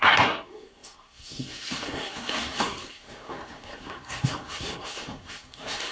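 A sharp clunk as the drywall sander's handle with its metal tube is set down on a wooden tabletop, followed by soft handling and rustling, with a hand rummaging in the cardboard box near the end.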